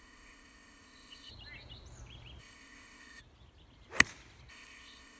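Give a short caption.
Golf iron striking a teed ball: a brief swish of the downswing.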